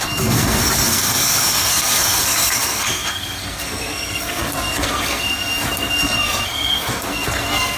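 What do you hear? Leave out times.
Automatic welded wire mesh machine running, its resistance-welding beam working in a rapid, continuous train of clicks and knocks as the mesh is welded and fed forward.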